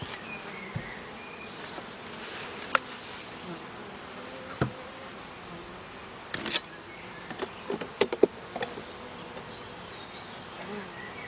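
Honeybees buzzing steadily around an opened Mini Plus hive, with scattered sharp knocks and clicks as the polystyrene hive lid and boxes are handled and lifted apart.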